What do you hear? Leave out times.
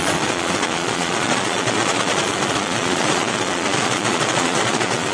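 Steady rain falling: an even, unbroken hiss of raindrops.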